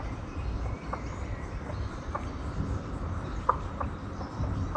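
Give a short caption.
Wind rumbling on the microphone outdoors.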